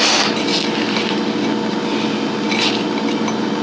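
Silicone spatula stirring frozen blackberries and sugar in a glass bowl: a few scraping, clinking strokes against the glass. A steady mechanical hum runs underneath throughout.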